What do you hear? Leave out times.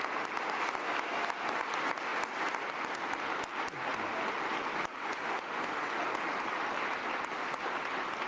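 Steady applause from a large seated audience.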